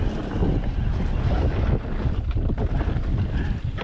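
Wind buffeting the microphone of a mountain bike descending a downhill trail, over a steady low rumble with scattered knocks and rattles from the bike on rough ground.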